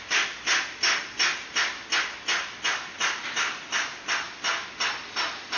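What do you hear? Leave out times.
Hammering.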